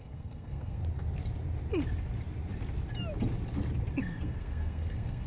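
Steady low rumble of a pickup truck driving over a bumpy road, heard from inside the cab: engine and tyre noise.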